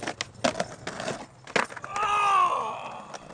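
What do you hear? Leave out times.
Skateboard wheels rolling over brick pavers, with several sharp clacks of the board popping and landing during a street trick.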